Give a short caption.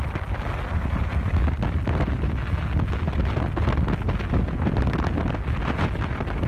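Wind buffeting the microphone of a phone held up on a tandem bicycle freewheeling fast downhill, a loud, steady rush mixed with tyre noise on tarmac.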